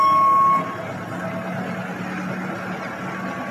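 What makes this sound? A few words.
horn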